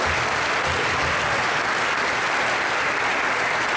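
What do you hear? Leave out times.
Audience applauding steadily as a speech ends.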